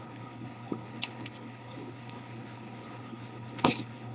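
A few faint, scattered clicks and ticks from handling an old box covered in scotch tape, with one sharper click near the end; otherwise near silence.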